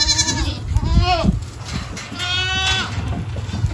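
Goats bleating: three bleats in about three seconds, the second arching up and down in pitch, the last one longer and wavering.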